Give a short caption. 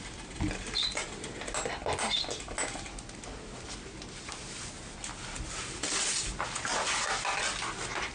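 Maine Coon cat chewing chunks of food from a stainless steel bowl.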